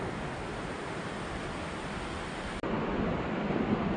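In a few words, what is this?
stream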